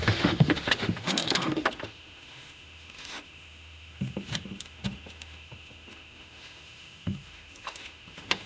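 Loud clattering and rattling for about two seconds, then a few scattered clicks and knocks, over a steady high-pitched insect drone.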